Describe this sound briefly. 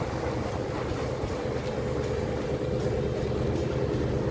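Motorboat engine running steadily, a low hum over water and wind noise, slowly growing louder.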